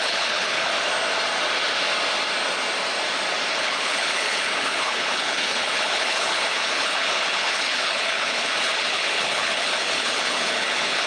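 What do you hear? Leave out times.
Parked jet airliner making a steady jet rush with a few faint high tones, even in level throughout.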